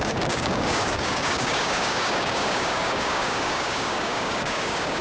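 Strong storm wind blowing across the microphone, a steady loud rush of noise.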